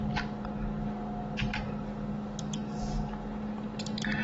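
Computer mouse and keyboard clicks, a few at a time in close pairs with pauses between, over a faint steady hum.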